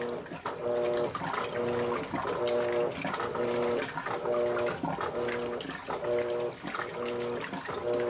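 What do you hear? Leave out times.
Electrolux Premium Care 13 kg (LWI13) washing machine agitating a wash load.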